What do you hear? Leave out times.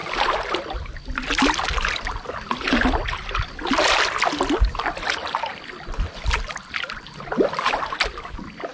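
Kayak paddle strokes in still swamp water: the blades dip and pull with splashing and dripping.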